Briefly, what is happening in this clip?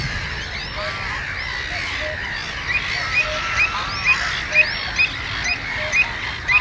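Dawn chorus of many wild birds calling and chirping over a wetland, with a soft low note repeating steadily underneath.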